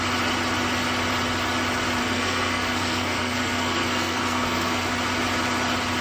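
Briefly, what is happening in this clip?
Underfloor DMF15HZ-G diesel generator engine of a JNR Suhafu 14 coach running at a steady speed, with a constant low hum, supplying the train's service power for air conditioning and lighting.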